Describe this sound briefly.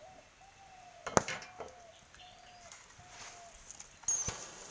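Open wood fire crackling faintly, with a few sharp pops.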